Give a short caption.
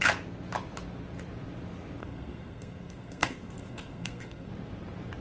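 Scattered short clicks and crinkles of hands handling a kite made from a plastic garbage bag, with its thin sticks and thread, over a faint steady low hum.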